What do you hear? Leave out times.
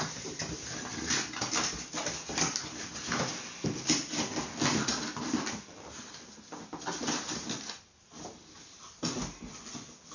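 Cardboard packaging being handled: inserts and box flaps scraping, rustling and knocking irregularly as they are pulled out and the box is moved.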